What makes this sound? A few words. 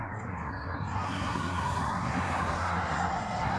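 traffic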